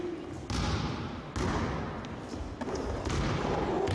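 A basketball bouncing on a wooden gym floor, four dribbles with a pause between the second and third, each ringing out in the echo of a large hall.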